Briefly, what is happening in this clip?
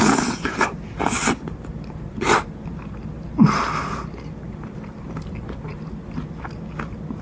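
A person eating curry with cashews and cauliflower.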